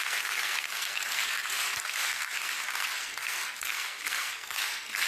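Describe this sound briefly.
Concert audience applauding at the dancers' bows.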